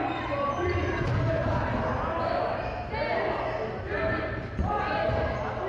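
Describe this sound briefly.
Dodgeballs bouncing and smacking on a hardwood gym floor.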